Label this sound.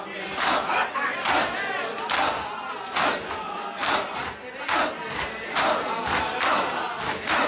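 chest beating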